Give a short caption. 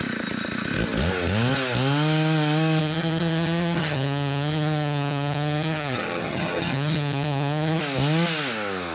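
Chainsaw engine.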